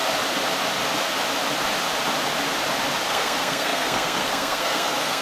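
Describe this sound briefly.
Waterfall spilling down a rock face into a pool: a steady, even rush of falling water.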